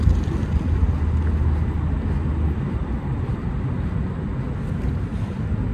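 Low, steady rumbling noise of wind on the microphone outdoors, with a low hum underneath that stops about two and a half seconds in.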